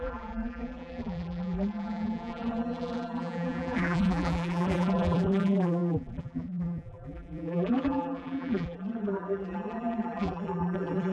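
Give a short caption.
Rally cars at full attack on loose stages, one after another: engines revving hard, their pitch climbing and dropping sharply with each gear change and lift, and several loud rushes of hiss as cars pass at speed and spray gravel.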